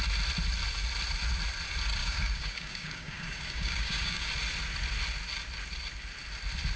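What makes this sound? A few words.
wind noise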